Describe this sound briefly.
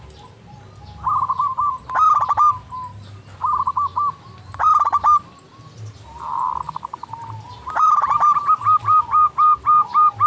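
Zebra dove (perkutut) singing its rolling coo.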